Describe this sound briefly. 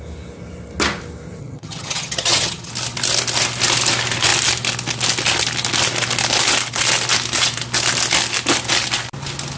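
Instant noodles boiling in a nonstick pan: a dense, crackling bubbling with a steady low hum underneath.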